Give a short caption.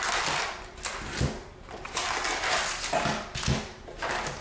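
Cardboard box of hockey cards being torn open and its packaging handled, with rustling and scraping and a few sharp knocks on the table.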